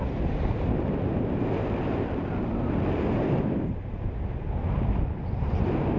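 Airflow buffeting the microphone of a camera carried by a paraglider pilot in flight: a loud, gusty wind rumble, easing for a moment about three and a half seconds in.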